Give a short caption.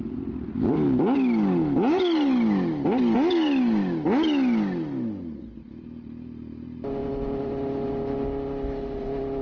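Kawasaki Ninja H2's supercharged inline-four engine being revved in repeated sharp blips.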